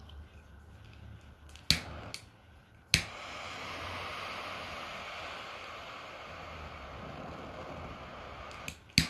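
Butane torch lighter: a few sharp clicks as it is sparked, then its jet flame hissing steadily for about six seconds, cut off by another few clicks near the end.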